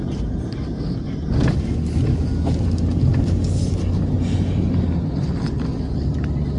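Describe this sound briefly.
Vehicle driving on an unpaved dirt and gravel road, heard from inside the cab: a steady low rumble of engine and tyres, with a few sharp clicks and knocks now and then.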